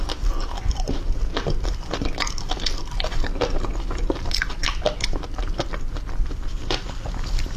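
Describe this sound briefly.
Frozen passion fruit ice being bitten and chewed, a continuous crackling crunch of ice breaking between the teeth.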